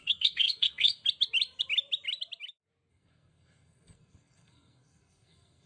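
Ruby-throated bulbul (kutilang emas) singing a fast run of high, down-slurred chattering notes, about six a second, for nearly three seconds, cutting off abruptly.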